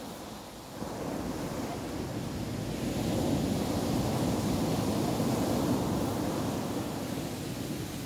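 Ocean surf breaking and washing up a pebble beach, a steady rush that swells about half a second in, is loudest through the middle and eases off toward the end.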